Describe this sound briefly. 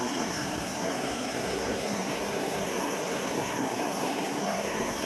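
Gas-fired popcorn machine running while its oil heats: a steady, even roar from the burner under the stainless-steel kettle as the stirrer turns slowly.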